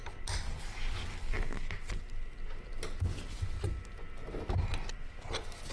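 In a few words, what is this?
metal fittings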